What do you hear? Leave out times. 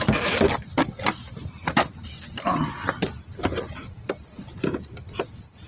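Hand ratchet clicking in irregular runs as bolts on a car's front bumper support bracket are loosened, mixed with knocks and clanks of the metal bracket and tool.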